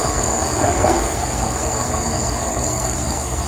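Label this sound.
insects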